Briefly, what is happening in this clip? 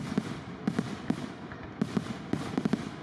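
Aerial fireworks display.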